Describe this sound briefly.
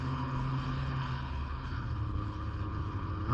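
Snowmobile engine running while the sled is ridden along a snowy trail, its pitch rising and falling with the throttle.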